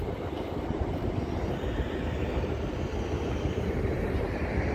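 Steady rumbling outdoor noise with no distinct events.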